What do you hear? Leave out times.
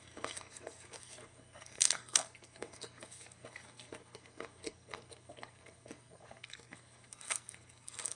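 Close-up chewing and crunching of a spicy baby cuttlefish salad eaten with fresh leaves: a steady run of wet clicks and crunches.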